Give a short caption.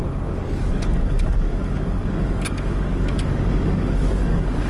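Car driving at town speed, heard from inside the cabin: a steady low engine drone with tyre and road noise.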